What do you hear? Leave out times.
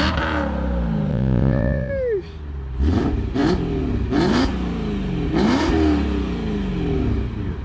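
BMW E92 M3's 4.0-litre V8 revved repeatedly through a valved aftermarket full exhaust system. Each throttle blip rises and falls in pitch, with sharp cracks between revs.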